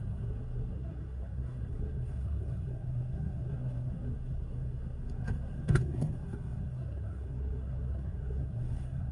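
Honda Civic engine idling steadily, heard from inside the cabin, with a single sharp click about six seconds in.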